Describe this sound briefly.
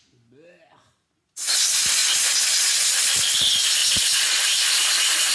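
Air-powered solvent spray gun hissing as it blasts diesel fuel onto an engine's cylinder head to wash away grime.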